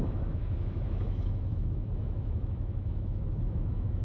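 A boat engine running with a steady, unbroken low hum.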